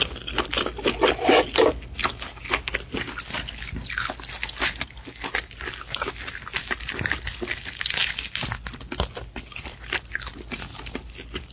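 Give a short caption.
Close-miked chewing of steamed giant scallop meat: a steady run of wet mouth clicks and smacks, with a few louder sharp clicks.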